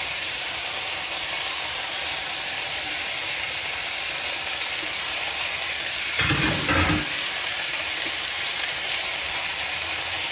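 Rice vermicelli and vegetables sizzling steadily in a frying pan as they are stir-fried, with one short, louder clatter about six seconds in.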